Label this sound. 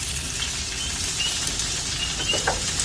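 grilling food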